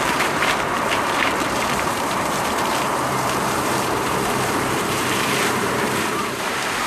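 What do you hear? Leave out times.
Pond fountain jet spraying up and falling back onto the water in a steady splashing patter.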